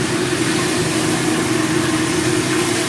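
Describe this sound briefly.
Steady, unchanging hum with an even hiss over it while chicken and potatoes fry in a wok on a gas stove.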